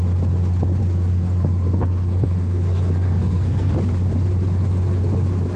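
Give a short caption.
Engine and road noise heard from inside a moving bus: a loud, steady, low drone with a rushing hiss and a few light rattles.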